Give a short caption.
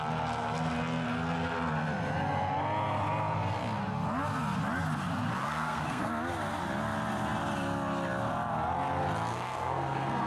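Two racing sidecar outfits' engines running hard, revving up and down through the bends.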